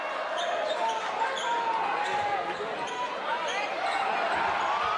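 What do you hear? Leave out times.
A basketball bouncing and being dribbled on a hardwood gym floor, under a steady mix of many voices and shouts from players and spectators.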